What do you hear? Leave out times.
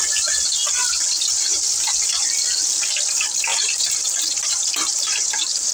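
Hot oil sizzling and crackling in a stainless steel pan.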